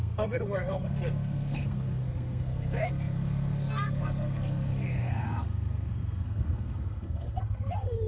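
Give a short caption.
Side-by-side UTV engine running under throttle as it drives over rough field ground.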